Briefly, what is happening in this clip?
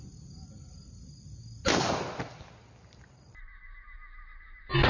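Two pistol shots.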